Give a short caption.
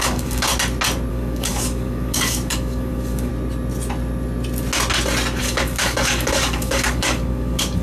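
A utensil scraping and clinking against a large pan at irregular intervals as popcorn is stirred into hot Jell-O sugar syrup, over a steady low hum.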